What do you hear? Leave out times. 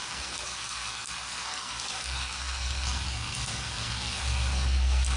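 Neyyappam batter deep-frying in hot oil in a metal kadai.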